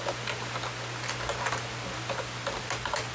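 Computer keyboard keystrokes: faint, scattered clicks at an irregular pace, over a steady low hum.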